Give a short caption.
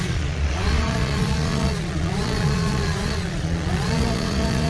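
A bucket truck's engine runs steadily.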